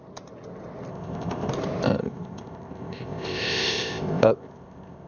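Laptop keyboard being typed on in short clicks, with a rustling swell about two seconds in and a louder breathy hiss about three and a half seconds in that ends in a sharp knock.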